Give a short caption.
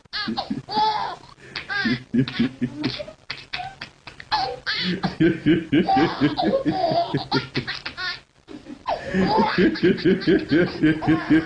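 A baby and a man laughing hard, in long runs of rapid ha-ha pulses broken by brief pauses for breath.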